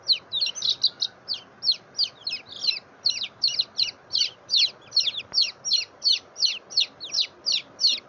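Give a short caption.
Baby chicks peeping.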